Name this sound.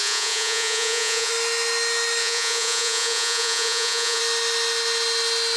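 rotary tool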